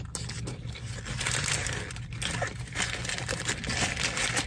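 A paper burger wrapper crinkling while the burger is handled and bitten into, with chewing and scattered small mouth clicks.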